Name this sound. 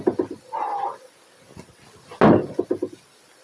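wall impact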